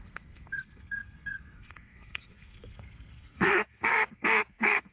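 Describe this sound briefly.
Duck quacking: a fast run of about eight loud quacks.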